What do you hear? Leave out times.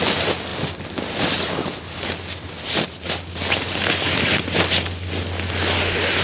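The outer shell of a North Face Blue Kazoo down sleeping bag rustling and swishing as it is stuffed by hand into its compression stuff sack, in a run of irregular scrunches, over a low steady hum.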